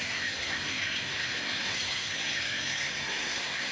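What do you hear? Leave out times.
Amtrak passenger train rolling past as it departs: steady wheel-on-rail noise from the passing baggage car and ALC-42 Charger locomotive, with the lead P42 diesels under power ahead.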